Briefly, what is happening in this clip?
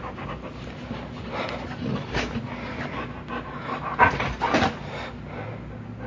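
Saint Bernard puppy panting in irregular breaths, with a rubber chew toy in its mouth.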